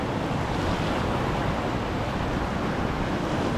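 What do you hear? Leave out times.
Ocean surf washing and surging against a rock ledge as a steady wash of noise, with some wind on the microphone.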